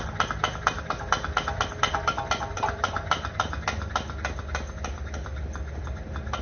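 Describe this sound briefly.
Vacuum brake bleeder pump drawing brake fluid out of a freshly fitted front caliper through a short hose on the bleed screw.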